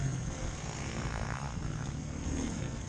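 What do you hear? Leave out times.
Dirt bike engine being ridden hard around a motocross track, its pitch rising and falling as the throttle is opened and closed through the corners and straights.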